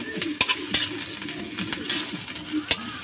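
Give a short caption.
A metal spatula scrapes and clanks against a wok as sliced onions and green onions sizzle in hot oil. The clatter comes in irregular strokes.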